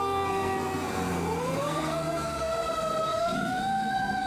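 Fire engine siren wailing: its pitch slides slowly down, then about a second in sweeps back up and holds with a slight waver, over a low rumble. It cuts off suddenly just before the end.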